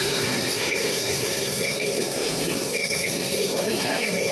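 Outdoor ambience of insects chirring steadily, with a few short, faint chirps scattered over it.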